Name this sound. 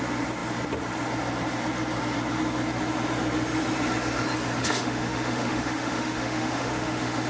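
boat engine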